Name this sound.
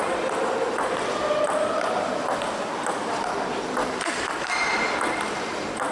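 table tennis ball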